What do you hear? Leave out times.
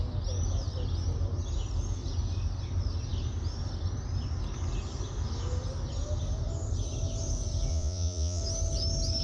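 Many small birds chirping and twittering at once in a dense morning chorus, over a steady low rumble of city background noise.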